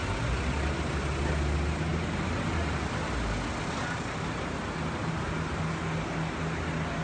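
City street ambience: steady traffic noise with a low engine hum from nearby road vehicles, the hum heaviest during the first half.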